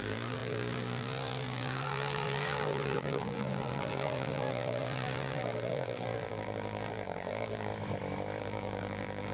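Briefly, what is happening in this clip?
ATV engine running hard under load as the quad churns through deep mud, its pitch rising and falling again and again.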